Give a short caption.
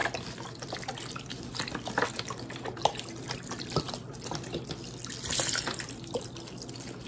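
Chicken broth pouring from a cardboard carton onto torn bread in a mixing bowl, splashing and dripping.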